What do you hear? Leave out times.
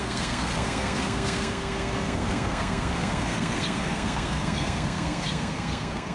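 Street traffic on a wet road.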